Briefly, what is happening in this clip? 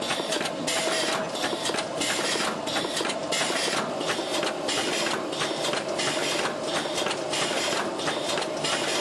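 Ellepot paper-pot machine running as it forms a continuous paper-wrapped tube of growing medium.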